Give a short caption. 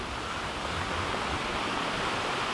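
Ocean surf washing on a beach together with wind, heard through a camera-mounted Rode VideoMic GO with a furry windscreen: a steady rush of waves over an uneven, gusty low rumble of wind on the microphone.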